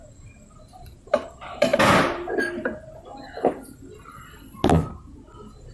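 Handling noises: a few sharp clicks and knocks, roughly one a second, with a short scraping rustle about two seconds in.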